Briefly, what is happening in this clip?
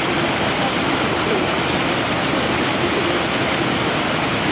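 A steady, even rush of running water, with a faint murmur of voices under it.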